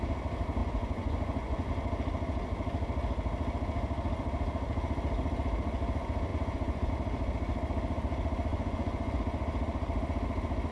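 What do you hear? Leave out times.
A vehicle engine idling with a steady low rumble while traffic waits at a red light.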